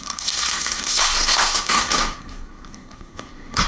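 A foil trading-card pack wrapper torn open and crinkled for about two seconds, then quieter handling of the cards and a single sharp click near the end.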